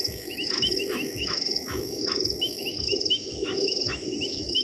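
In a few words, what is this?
crickets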